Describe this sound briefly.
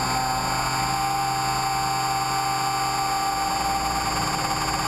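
Align T-Rex 550E electric RC helicopter heard through its onboard camera in flight: a steady whine of several tones from the motor, gears and rotor.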